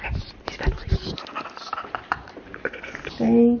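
Knocks and rustling of a phone being handled close to its microphone for about three seconds, then a woman calls out near the end.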